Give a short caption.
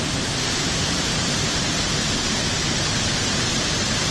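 Steady, loud rush of a waterfall and a fast-flowing stream.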